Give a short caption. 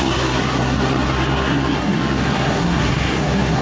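Diesel farm tractor engine running steadily under load as it tows two heavily loaded sugarcane trolleys past, with tyre and trolley rumble.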